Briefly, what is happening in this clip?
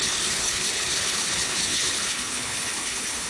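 Lincoln Electric plasma cutter on a CNC table cutting 3/16 in steel: the plasma arc and its air stream make a loud, steady hiss.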